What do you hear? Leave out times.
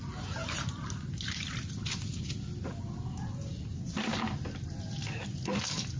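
Water dripping and splashing off a mesh fish trap as it is lifted out of a muddy ditch.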